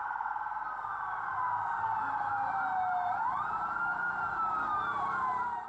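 Police vehicle sirens, loud: a fast warbling siren with a slower wailing tone over it. The wail falls, sweeps sharply up about three seconds in, then falls again.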